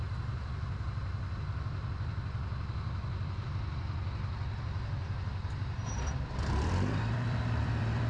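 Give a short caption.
Small river ferry's engine running steadily under way, heard from the open deck with a strong low hum.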